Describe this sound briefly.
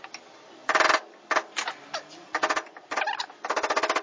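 A hand chisel cutting and scraping out a mortise in a hardwood block held in a metal vise. The sound is a long run of irregular sharp knocks and scrapes in clusters.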